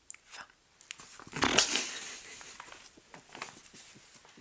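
Laughter: a loud burst of laughing about one and a half seconds in, trailing off into quieter breathy laughing.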